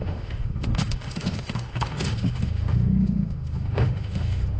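Wind rumbling on the microphone aboard a small fishing boat at sea, with scattered sharp knocks and clicks, the loudest about one and two seconds in and again near four seconds.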